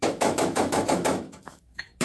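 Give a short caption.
Hammer tapping out a dent in the sheet steel of a 1949 Cadillac quarter panel.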